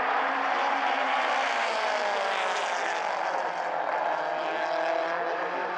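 A pack of mini stock race cars with four-cylinder engines running hard together. Several engine notes overlap, rising and falling as the cars go through the turn.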